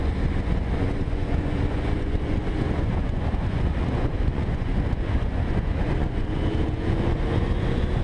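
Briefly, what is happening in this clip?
Motorcycle engine running under way, with wind rushing over the microphone.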